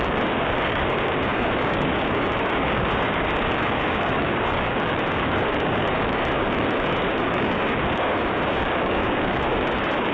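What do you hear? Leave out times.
Loud steady rush of wind and road noise on the camera of a moving motorcycle, with no distinct engine note or other event standing out.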